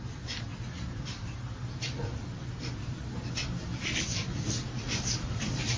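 Light clicks and scratchy rustles of small carburetor parts being handled, as a diaphragm and gasket are fitted onto a Husqvarna 440 chainsaw carburetor body. The clicks come more often in the last couple of seconds, over a steady low hum.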